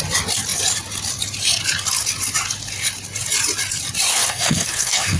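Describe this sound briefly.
Hands in disposable plastic gloves rolling and pressing a bamboo rolling mat around a kimbap roll: irregular crinkling of the plastic gloves with light clicks and rustles of the bamboo slats.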